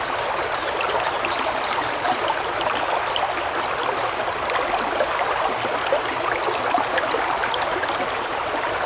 The sound of water streams, birds
Zoom H2n MS+XY